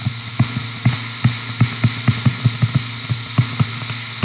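A pen stylus tapping against a touchscreen as words are handwritten on it: a string of short, irregular soft taps, roughly three or four a second, over a steady low hum.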